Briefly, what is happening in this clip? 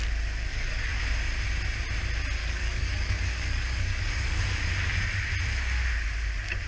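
A kart running at speed on a wet track, heard through an onboard camera: heavy wind rumble on the microphone over the engine's steady note and a constant hiss.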